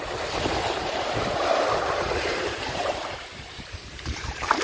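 Small surf waves washing up the sand and drawing back, swelling about a second in and then easing off. Wind rumbles on the microphone underneath.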